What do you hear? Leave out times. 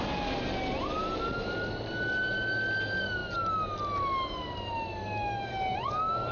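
Emergency vehicle siren on a slow wail: the pitch jumps up, holds high.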